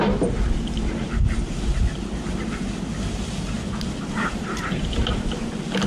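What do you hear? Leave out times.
Ducks quacking now and then in short runs, mixed with small clicks and taps of pliers and crimp connectors being handled.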